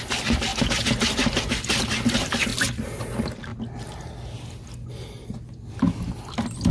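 A scrubbing pad scouring a rusty steel chainsaw bar in a tub of white vinegar, in quick rhythmic strokes for about three seconds. Then quieter sloshing and dripping of the vinegar as the bar is lifted out, with two sharp knocks near the end.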